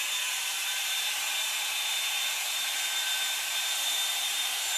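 Hot-air brush hair dryer (a combined dryer and round brush) running steadily while drying hair: an even rush of blown air with a thin, steady high motor whine.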